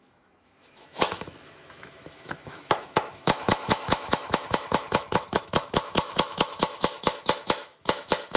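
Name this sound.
knife chopping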